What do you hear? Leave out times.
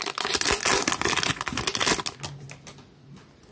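Foil wrapper of a baseball-card pack being torn open and crinkled by hand.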